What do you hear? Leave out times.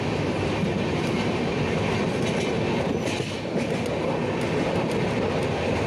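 A moving passenger train heard from inside the carriage, its wheels on the rails making a loud, steady running noise.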